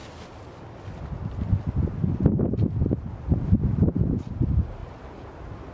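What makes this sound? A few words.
wind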